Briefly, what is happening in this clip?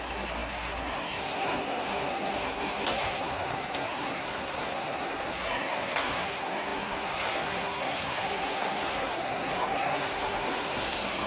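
Sunflower seed cooling machine running: overhead axial fans blowing down onto a moving mesh-belt conveyor of roasted seeds, a steady mechanical rattle and rush of air.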